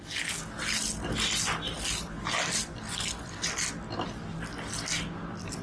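A hand squeezing and kneading ground raw chicken mince mixed with chopped onion and green chillies in a clay bowl: irregular wet squelches, about two or three a second.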